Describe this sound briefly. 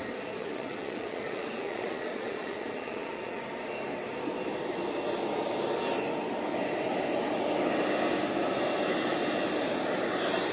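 Handheld hair dryer blowing steadily, a loud airy rush that swells and eases several times.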